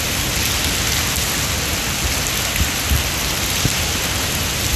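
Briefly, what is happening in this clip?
Steady rain falling.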